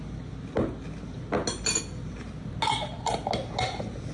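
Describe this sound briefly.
Metal spoon clinking against a glass bowl while a glass pickle jar with a metal lid is handled and set down: about nine separate sharp clinks and knocks, a few ringing briefly.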